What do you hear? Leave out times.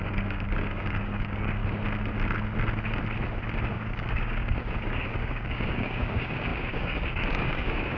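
Motorcycle engine running at a steady cruising speed.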